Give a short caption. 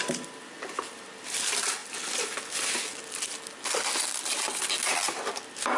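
Kitchen handling sounds: repeated clinks and knocks of a glass bowl and utensils, with some crinkling of plastic wrap.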